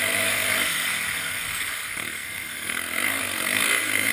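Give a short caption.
Dirt bike engine revving up and down again and again as it is ridden over a bumpy trail, heard close up from the rider's helmet.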